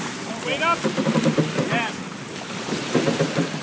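Wind on the microphone over the wash of water around a sailboat, with short calling voices from the crews about a second in and again about two seconds in.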